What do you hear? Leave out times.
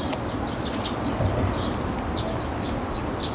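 Evening pond-side ambience of insects and birds.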